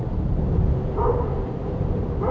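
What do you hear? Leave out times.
Wind rumbling on the microphone while riding an electric skateboard, its hub motors silent. Short barks in twos and threes, like a dog's, come over the rumble several times.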